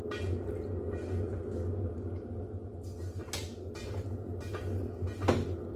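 Pottery wheel motor humming steadily while wet, slip-covered hands work a clay jug on the spinning wheel head, with a few short wet slaps and squelches of hand on clay, the loudest near the end.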